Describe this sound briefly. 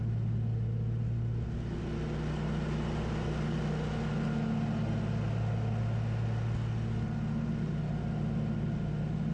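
Zero-turn lawn mower's engine and spinning blades running steadily while cutting grass.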